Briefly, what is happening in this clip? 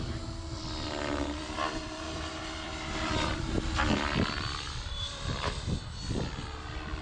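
Blade Fusion 550 electric RC helicopter in flight, spinning at a little more head speed: the rotor and motor whine rises and falls in pitch as it maneuvers and passes, with several sharp swooshes from the rotor blades.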